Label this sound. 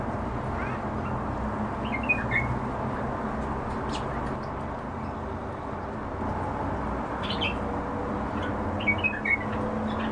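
finch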